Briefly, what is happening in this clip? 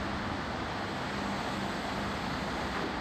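Heavy diesel machinery, an excavator and truck, running steadily: a loud, even, noisy rumble with a faint steady hum underneath.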